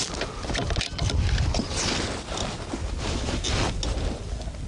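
Wind rumbling on the microphone, with a few light clicks and rustles as the shooter settles in behind the rifle. There is no gunshot.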